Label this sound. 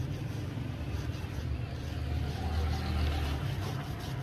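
rubbing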